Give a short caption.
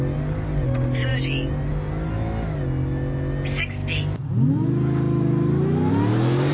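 Whipple-supercharged 5.0 L Coyote V8 of a Ford F-150 accelerating at full throttle, its pitch climbing through each gear and dropping back at every upshift.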